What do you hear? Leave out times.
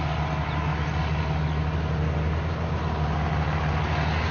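Rice combine harvester running steadily as it cuts the paddy: an even, low engine drone with machinery noise over it that never stops or changes much.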